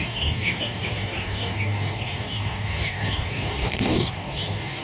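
Small birds chirping faintly over a low outdoor background hum, with a single sharp click about four seconds in.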